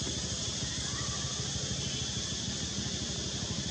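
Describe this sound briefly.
Steady low engine drone, a motor running at an even idle.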